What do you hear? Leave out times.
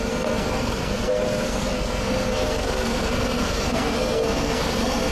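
Diesel engine of a road roller running steadily as it drives slowly over a gravel road.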